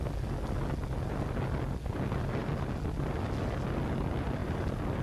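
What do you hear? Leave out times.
Yuneec Q500 quadcopter's electric motors and propellers running steadily as the drone descends and sets down on gravel, heard close up from the drone's own onboard camera.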